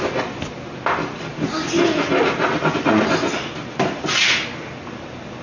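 Crayon scratching and tapping on a large white board in short coloring strokes, with faint voices in the background.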